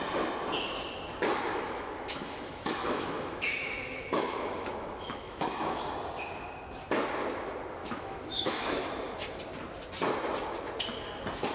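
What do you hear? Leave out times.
Tennis rally.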